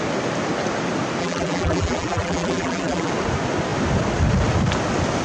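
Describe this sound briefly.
Steady rush of a fast-flowing river running over rocks and rapids.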